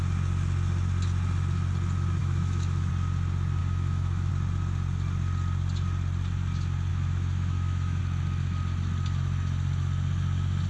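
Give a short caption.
Allis Chalmers 5050's three-cylinder diesel engine running steadily while driving a 6-foot Woods Brushbull rotary cutter.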